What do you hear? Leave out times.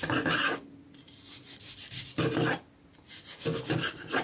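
Long carving knife sawing through the crisp skin and meat of a roast duck breast in quick back-and-forth strokes, with a few sharp knocks of the blade on a plastic cutting board.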